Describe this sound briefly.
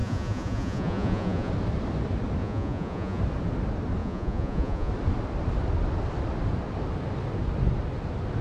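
Steady rush of a river rapid pouring over rocks, mixed with wind on the microphone.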